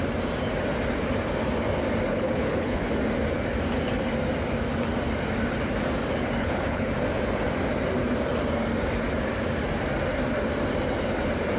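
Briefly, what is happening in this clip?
A freight train of double-deck car-transporter wagons rolls through the station.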